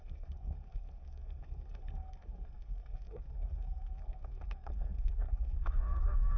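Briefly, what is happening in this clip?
Underwater sound picked up through an action camera's waterproof housing: a muffled low rumble of moving water, with scattered faint knocks.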